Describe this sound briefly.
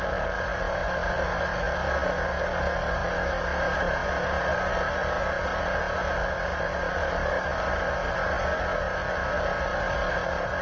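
Blade 350 QX quadcopter's four brushless motors and propellers buzzing steadily, close to the on-board camera.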